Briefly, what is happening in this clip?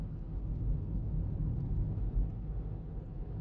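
Steady low rumble of a car's engine and tyres heard from inside the cabin while driving, the engine note rising and falling briefly a couple of times.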